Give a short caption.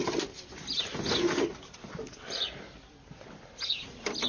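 Birds calling.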